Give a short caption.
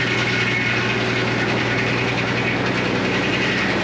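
Frick circular sawmill cutting through a poplar log as the carriage feeds it past the blade: a steady whir of saw and belt-driven machinery over a constant low hum.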